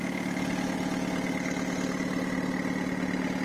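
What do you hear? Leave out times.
Perkins 4.108 four-cylinder marine diesel running steadily, heard up close in the engine compartment alongside its hydraulic drive, with a steady high whine over the engine note.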